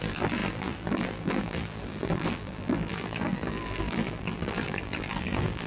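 Fireworks display bursting: an irregular run of bangs and crackles, several a second, over a continuous low rumble.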